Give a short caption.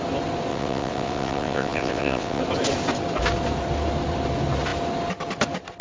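Bar clamps being worked onto a wooden cabinet frame.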